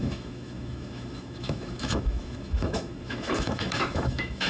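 Scattered light clicks and taps of objects being handled, with the sharpest click a little before the end, over a faint steady low hum.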